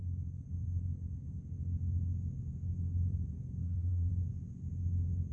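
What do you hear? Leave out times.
A steady low rumble that swells and fades in slow waves.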